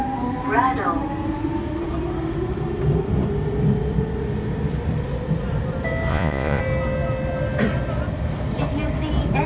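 Inside a C651 metro train as it gathers speed: the traction motor whine rises steadily in pitch for about six seconds over the rumble of the wheels on the track. About five and a half seconds in it gives way to a new set of steady electric tones.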